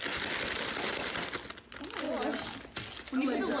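Plastic candy bags crinkling as they are cut open and emptied into a plastic tub, a busy rustle in the first half, then girls talking and laughing over it.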